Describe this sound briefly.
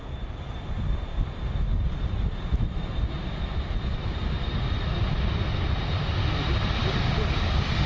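Boeing 737-300's CFM56-3 turbofans at take-off power.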